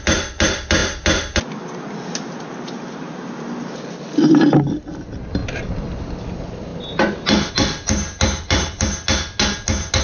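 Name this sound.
hammer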